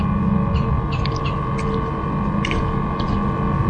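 Steady mechanical hum holding several fixed tones, with a few faint light clicks.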